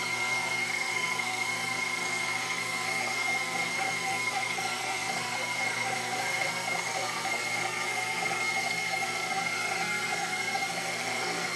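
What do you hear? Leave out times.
Sherline CNC mill cutting Delrin with an end mill while the rotary fourth axis turns the stock. A steady high motor whine runs throughout, with stepper-motor tones that change with the feed.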